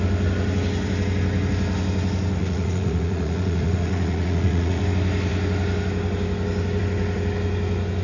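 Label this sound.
diesel locomotive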